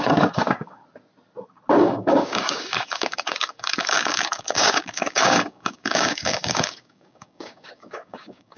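Foil wrapper of a Panini Prizm basketball card pack being torn open and crinkled by hand. There is a short rustle at the start, then a long stretch of tearing and crinkling from about two to seven seconds in, then a few faint crackles.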